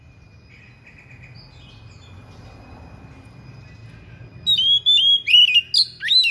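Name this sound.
magpie-robin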